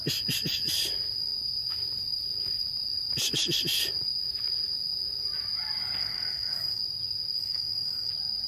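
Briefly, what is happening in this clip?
A steady high insect drone runs throughout, while a rooster crows several times. A few brief bumps are heard.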